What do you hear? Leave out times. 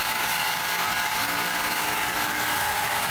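Pressure washer running steadily: a small motor's whine with the hiss of its water jet spraying through the fins of a car air-conditioning evaporator coil to wash the dirt out.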